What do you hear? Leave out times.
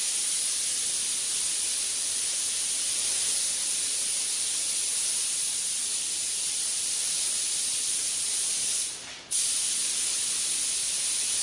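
Compressed air hissing steadily through a gravity-feed paint spray gun spraying base coat onto a car bumper. The hiss breaks off briefly a few times where the trigger is let go.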